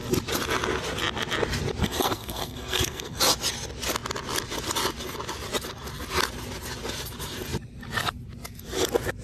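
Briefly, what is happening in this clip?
Printed foam-board 3D puzzle pieces being handled, pressed and slotted together: a run of small clicks, scrapes and rustles.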